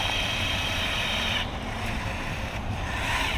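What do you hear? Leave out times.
Cordless electric caulking gun running its motor as it pushes a bead of urethane onto the rear window glass, a steady whine.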